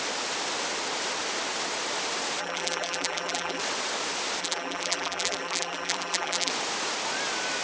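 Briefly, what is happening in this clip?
Steady rush of a tall waterfall close by, falling water plunging onto rocks.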